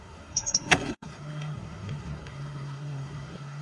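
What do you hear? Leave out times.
Inside a moving car: loud rustling of the camera against clothing.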